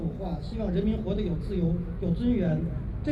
Wang Dan, a leader of the Chinese democracy movement, was one of the most visible of the student leaders in the Tiananmen Square protests of 1989., Sony PCM D50 + Soundman OKM II